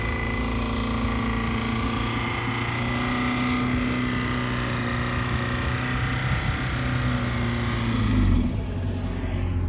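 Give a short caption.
Mercedes car engine running steadily.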